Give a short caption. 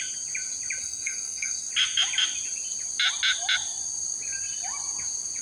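Steady high-pitched insect drone, with bird chirps repeating throughout and a few louder clusters of two or three quick notes.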